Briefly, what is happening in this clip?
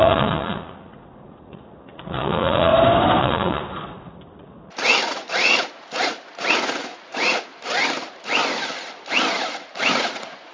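A FERM PDM1056 corded power drill boring a 3/4-inch hole through softwood with a large wood bit: two longer runs in which the motor speeds up and slows down as the bit bites.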